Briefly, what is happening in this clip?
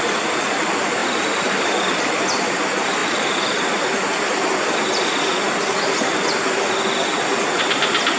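Rainforest insect chorus: a steady high-pitched drone over a steady hiss.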